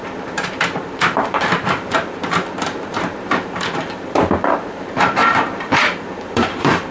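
Screws being backed out of a mini PC's sheet-steel case with a hand screwdriver, a string of small clicks and metal taps, then the steel top cover being slid off and set down. Louder clanks and knocks come in the second half, the loudest about six and a half seconds in.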